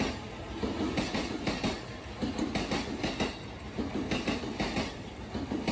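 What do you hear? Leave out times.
An E353-series limited express electric train moving past with a steady motor hum.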